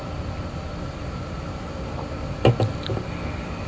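Low steady room hum while a man sips beer from a glass, with one brief throaty sound from him about two-thirds of the way through.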